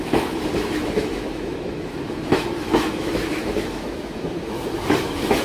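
Double-deck TGV inOui train rolling slowly past over a steady rumble. Its wheels click over a rail joint in pairs of clacks, a pair about every two and a half seconds as each bogie's axles pass.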